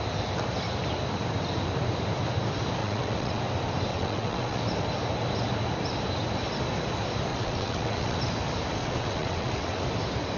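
Outdoor ambience of a grassy, wooded yard: a steady hiss with a thin, steady high tone and faint short chirps repeating through the second half, from insects and birds.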